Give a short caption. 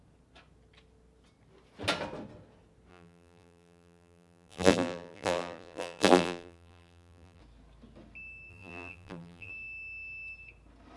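Clatter and sharp knocks from metal mounting brackets being handled on concrete.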